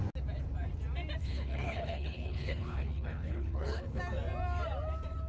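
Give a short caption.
Steady, loud low rumble of a moving vehicle.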